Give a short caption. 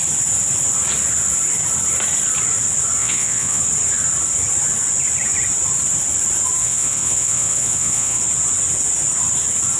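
Steady, high-pitched insect chorus, a constant buzz that never lets up, with a few short chirps and scattered faint clicks over it.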